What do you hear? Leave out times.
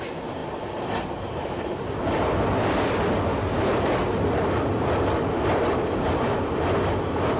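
Passenger train running at speed, wheels rolling on the rails with scattered sharp clicks.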